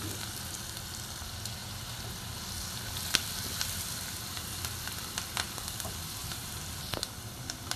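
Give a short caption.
Diced onion frying in hot oil in a nonstick pan.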